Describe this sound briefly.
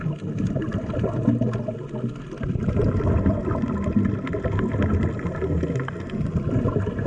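Underwater sound picked up through a camera housing: a steady, muffled low rumble with the bubbling and gurgling of scuba divers' exhaled regulator bubbles.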